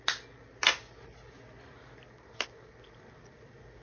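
Sharp clicks of a plastic marker cap being pulled off a felt-tip marker: two close together in the first second, then a fainter one past halfway.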